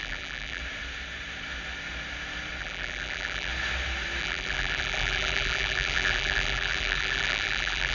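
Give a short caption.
Snowmobile engine running under way, its pitch climbing and falling with the throttle.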